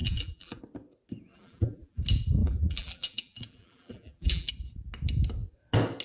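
Metal clicking and scraping of a screwdriver tip working a C-clip down into the bore of a Harley Shovelhead front brake master cylinder, with low handling thuds between the clicks. A sharp louder click about five and a half seconds in fits the clip popping into its groove.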